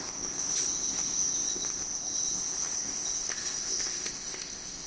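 Insects chirring in a steady high-pitched trill, with footsteps on concrete steps as short knocks about twice a second.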